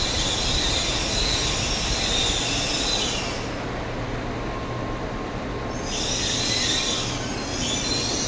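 N700S Shinkansen train braking to a stop at a station platform, with a low rumble and a high-pitched squeal that sounds from the start until about three seconds in, then again from about five and a half seconds in until near the end.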